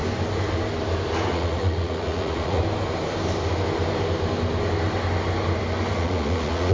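2012 SMW traction elevator car travelling down its shaft: a steady low hum and rumble of the ride, coming to a stop near the end.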